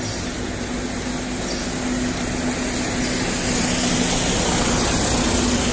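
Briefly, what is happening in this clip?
Street traffic: a steady engine hum over road noise, growing louder.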